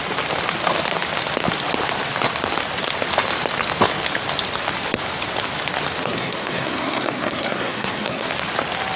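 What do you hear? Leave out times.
Steady rain, with many irregular sharp ticks of single drops striking an umbrella close to the microphone over a light hiss.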